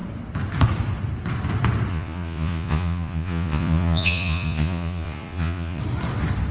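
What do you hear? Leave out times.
Basketballs bouncing on a hardwood gym floor, an irregular run of thuds with a hall echo, over a steady low hum.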